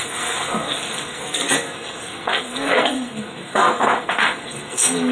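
Metal pots, pans and utensils clinking and clattering at the stove, with several sharp knocks, the loudest a little past the middle.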